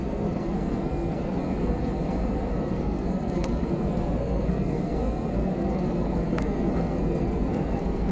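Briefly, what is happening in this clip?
Cabin noise inside an Airbus A320-214 taxiing: a steady low hum of its CFM56 engines at taxi power with a rumble from the airframe and wheels.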